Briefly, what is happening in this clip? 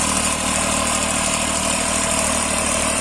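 Massey Ferguson 9500 tractor's diesel engine running steadily under load, driving a rotavator that is tilling dry soil.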